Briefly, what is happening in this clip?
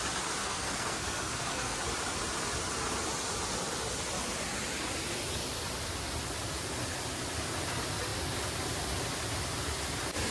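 Steady rushing of a waterfall and its stream, a dense even roar of falling water.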